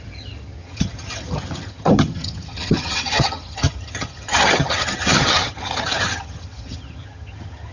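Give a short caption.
Shovel and hoe digging into a heap of loose earth and tipping it into a metal wheelbarrow.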